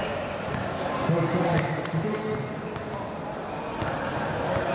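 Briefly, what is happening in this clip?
A basketball bouncing on the court floor as repeated short knocks, over indistinct chatter of players and spectators echoing in a large hall.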